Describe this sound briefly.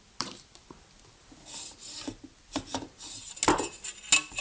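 A clear plastic 45-degree set square and a pencil on drawing paper: the set square is shifted and set down with several light knocks and clicks, and the pencil scratches out a few short lines.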